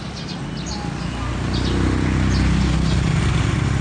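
A motor vehicle's engine passing close by, growing louder over about two seconds and easing off near the end.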